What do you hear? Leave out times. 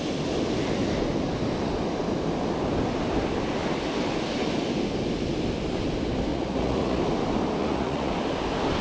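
Ocean surf breaking and washing up a sandy beach, swelling and easing as the waves come in, with wind on the microphone.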